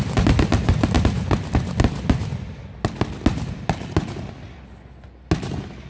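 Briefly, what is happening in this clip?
Aerial fireworks shells bursting.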